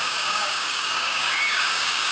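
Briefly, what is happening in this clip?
Steady rush of water running through a tube waterslide's launch channel and into the tunnel, with voices calling faintly in the background.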